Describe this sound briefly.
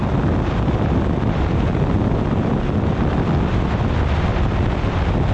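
Steady, loud rush of airflow over the microphone of a wing-mounted camera on a weight-shift microlight trike in cruising flight, with the drone of its pusher engine and propeller under it.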